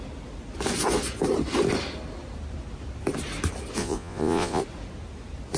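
A paperback book handled and turned over in the hands: faint brushing and rustling of the cover, in two short clusters about half a second in and again past the middle.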